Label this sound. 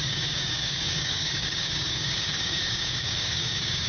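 insects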